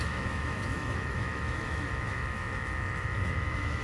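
Steady machinery hum with a constant high-pitched whine over it.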